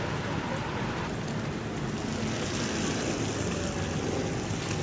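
Steady hiss and rumble of street traffic.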